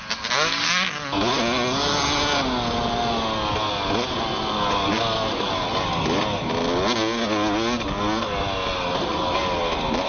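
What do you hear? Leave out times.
2018 Husqvarna TC250's single-cylinder two-stroke engine revving hard and dropping off again and again as the motocross bike is ridden, its pitch climbing through each gear and falling at each shift or roll-off.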